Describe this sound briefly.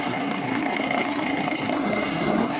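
Suzuki DF 2.5 single-cylinder four-stroke outboard motor running steadily, its leg in a bucket of water. Its carburettor has just been re-jetted with a larger #66 main jet and #34 pilot jet.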